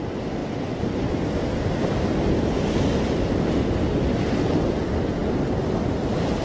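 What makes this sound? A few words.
ocean waves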